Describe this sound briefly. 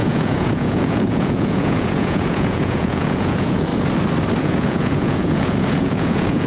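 Steady rush of wind over the microphone over the drone of a Honda CB1300SB motorcycle riding at a steady speed.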